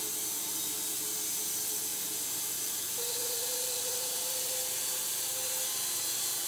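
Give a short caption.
Bandsaw sawmill blade running through a silver maple log: a steady, loud hiss of the blade cutting wood over the machine's running noise.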